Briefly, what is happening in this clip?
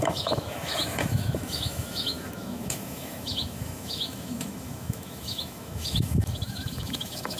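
A small songbird chirping over and over in short high calls, often in pairs.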